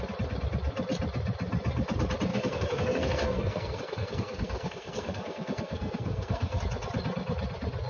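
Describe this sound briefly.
A fishing boat's engine running steadily, with a fast throbbing beat and scattered sharp clicks.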